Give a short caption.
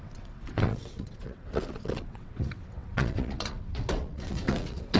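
Sheet-metal access panels on a packaged air-conditioning unit being unscrewed and lifted off: a run of metal clanks, rattles and thunks.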